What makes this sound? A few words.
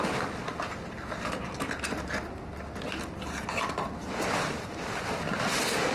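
cigarette pack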